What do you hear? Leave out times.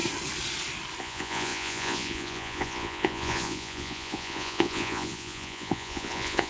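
Potatoes and radish pods frying and sizzling in ghee and masala in a clay handi while a wooden spoon stirs them, with scattered scrapes and clicks.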